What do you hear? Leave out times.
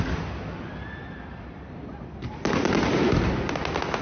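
Fireworks display: a dense run of crackling bursts.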